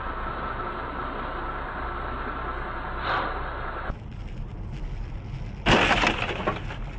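Steady vehicle running and road noise that cuts off abruptly a little over three and a half seconds in. About five and a half seconds in comes a sudden loud impact with a breaking, cracking sound, a car collision, which dies away over about a second.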